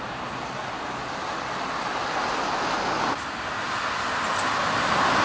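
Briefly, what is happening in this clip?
Road traffic: a steady rush of cars passing.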